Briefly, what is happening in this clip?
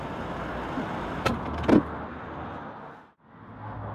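A car's driven wheel spinning a screw cone log splitter steadily while a log is forced onto the cone, the wood cracking sharply as it splits apart.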